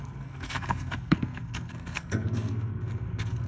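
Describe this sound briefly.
A basketball bouncing on an outdoor asphalt court, with players running, making sharp irregular thuds and footfalls throughout, over a low steady hum.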